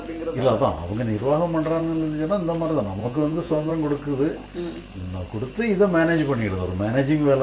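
A man's voice, with long drawn-out sounds that glide up and down in pitch and a short lull around the middle. Faint high chirping repeats about twice a second behind it.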